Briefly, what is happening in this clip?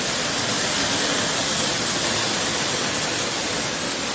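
Pineapple washing machine running: water jetting from rows of overhead spray nozzles onto the pineapples and churning in the tank, a loud, steady rushing hiss.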